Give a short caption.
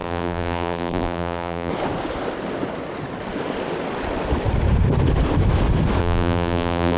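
Small sea waves washing and swirling over low rocks at the water's edge, swelling and easing, with gusts of wind buffeting the microphone in low rumbles.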